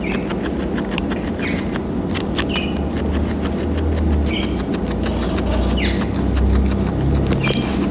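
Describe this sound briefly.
Guinea pig chewing raw vegetables (red bell pepper and romaine lettuce), many small crisp crunching clicks close to the microphone.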